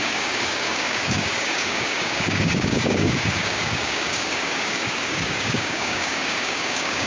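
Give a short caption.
Heavy rain pouring steadily.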